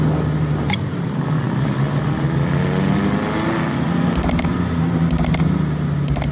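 Jeepney's Isuzu diesel engine running steadily under way in traffic, with three short clattering knocks about a second apart midway through, fading near the end.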